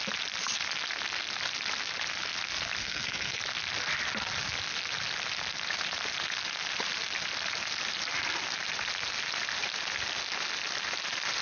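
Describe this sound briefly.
A steady crackling hiss with a few short, sharp clicks.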